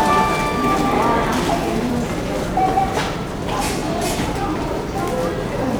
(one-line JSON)
{"title": "Lingya, Kaohsiung - MRT station platform", "date": "2012-03-02 20:31:00", "latitude": "22.61", "longitude": "120.30", "altitude": "15", "timezone": "Asia/Taipei"}